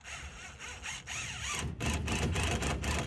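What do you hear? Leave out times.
Cordless drill driving screws into a window frame.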